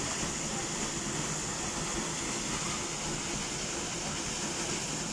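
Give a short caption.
Tall, narrow waterfall plunging into a rock pool: a steady hiss of falling water and spray, strongest in the high register and even throughout.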